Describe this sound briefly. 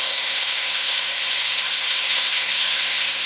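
Flat iron steak searing in hot oil in a pan, with a steady sizzle. This constant sizzle is the sound wanted through the sear, showing the pan and oil are hot enough.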